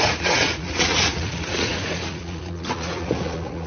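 Rustling and handling of packaging as items are lifted out of a subscription box, in quick bursts during the first second or so and then quieter, over a low steady hum.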